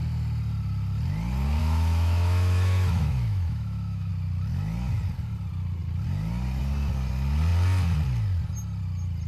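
Benelli TRK 502X motorcycle's 500 cc parallel-twin engine running and revved up and down several times, the bike stuck and not pulling, which the rider takes for an overheated clutch plate.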